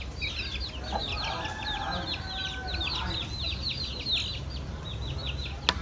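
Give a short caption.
Domestic chicks peeping without pause in a rapid stream of short, high chirps, with hens clucking among them. A few sharp clicks stand out now and then.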